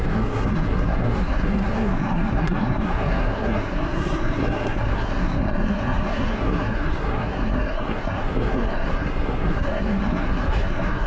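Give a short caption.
JR 211 series electric train running: steady rolling noise of wheels on rail with the hum of its external-fan traction motors.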